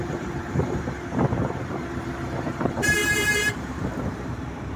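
Steady road and engine noise heard from a moving vehicle's window, with one short vehicle horn toot about three seconds in.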